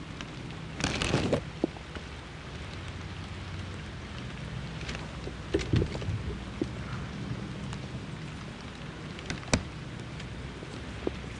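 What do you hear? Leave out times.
Rain hitting a plastic bag wrapped over the camera: scattered crackling ticks, with three louder crackling bursts.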